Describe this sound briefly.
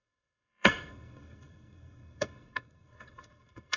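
A sharp knock.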